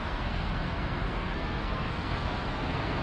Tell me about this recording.
Inside a former church, that has been gutted and opened on the wallside for a complete reconstruction. The sound of traffic from the nearby highway and rain dripping on and in the building. This recording is part of the exhibition project - sonic states, soundmap nrw - sonic states, social ambiences, art places and topographic field recordings